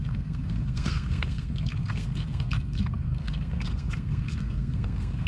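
People eating, with irregular light clicks and clacks over a steady low rumble.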